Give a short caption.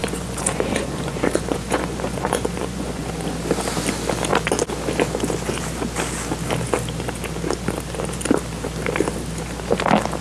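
Close-miked chewing and biting of a soft, sugar-dusted cream-and-bean-paste doughnut: wet mouth sounds and lip smacks, with a few sharper clicks standing out.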